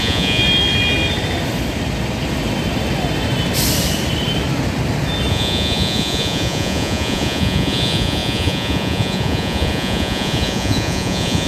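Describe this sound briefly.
Road traffic at a busy junction: scooters, motorcycles and auto-rickshaws running and passing in a steady rumble, with short horn beeps scattered throughout.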